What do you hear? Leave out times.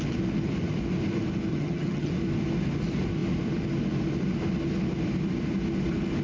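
Cabin noise inside a Boeing 737-800 taxiing on its CFM56-7B engines at low taxi power: a steady drone with a low humming tone.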